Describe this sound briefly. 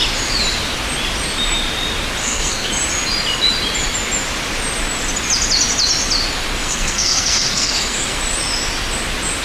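Several birds chirping, with short high calls, quick trills and sliding notes that overlap all through, over a faint steady hiss.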